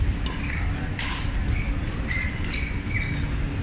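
Basketball game on an indoor court: sneakers squeaking on the hardwood floor, with sharp knocks of the ball at the start and about a second in, over a low rumble of the hall.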